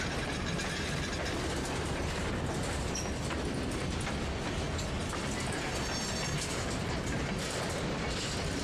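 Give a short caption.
Freight train of covered hopper cars rolling past close by: a steady rumble of steel wheels on rail, with clicks as the wheels cross rail joints.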